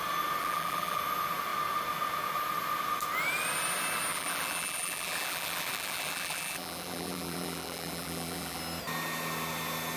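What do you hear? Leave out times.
Xiaomi Mijia 1C cordless stick vacuum running, a steady high motor whine that steps up and down in pitch several times as it is switched between its power modes. Some stretches are with its motorized brush attached, adding a lower hum beneath the whine.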